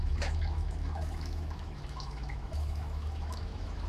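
A few light taps and clicks as a metal combination square and a pencil are handled against an acrylic sheet on a wooden bench, over a low steady hum.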